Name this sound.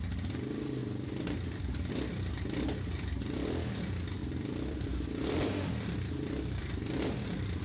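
motorcycle exhaust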